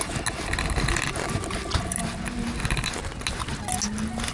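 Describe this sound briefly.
Small screws being put back into a plastic car door mirror housing by hand: light, irregular clicks and ticks of metal on plastic.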